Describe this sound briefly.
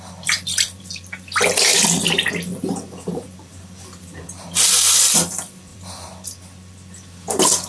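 Kitchen tap gushing in short bursts to rinse a stainless steel frying pan over a stainless steel sink.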